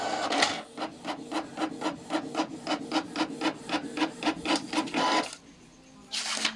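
Canon PIXMA MG2440 inkjet printer printing a page. The paper is pulled in, then the print-head carriage shuttles back and forth in quick regular strokes, about five a second. A short whir near the end is the page being fed out.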